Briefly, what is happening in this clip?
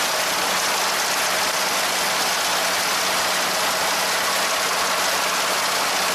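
Kubota ARN460 combine harvester's diesel engine and machinery running steadily while it harvests rice.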